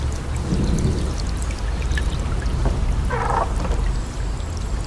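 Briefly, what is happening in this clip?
Water trickling and dripping, with scattered small drip ticks over a steady low rumble.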